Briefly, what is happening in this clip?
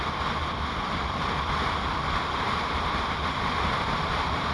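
Steady rush of wind and road noise from riding a 2007 Yamaha Royal Star Tour Deluxe motorcycle at a steady speed, with a low engine drone underneath.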